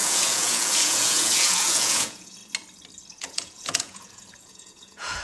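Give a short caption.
Water spraying from a newly installed pull-down kitchen faucet's spray head into a stainless steel sink at strong pressure.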